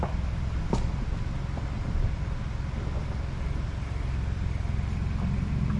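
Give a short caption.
Ford Bronco driving: a steady low rumble of engine and road noise, with a few brief knocks or rattles.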